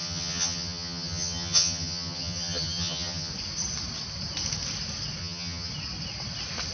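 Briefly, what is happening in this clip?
Steady high-pitched drone of insects in the forest, with a handful of sharp clicks and snaps.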